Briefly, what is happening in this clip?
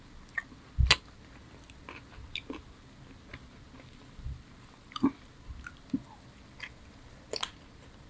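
Close-miked eating of chicken curry with rice by hand.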